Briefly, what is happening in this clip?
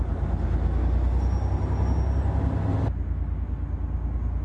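Green Cargo T44 diesel-electric shunting locomotive working.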